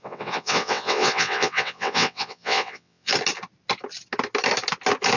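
Paper being handled on a craft table: rapid crackly clicks and rustles as a glued paper die-cut is pressed down and paper cards are moved, in several bursts with short pauses.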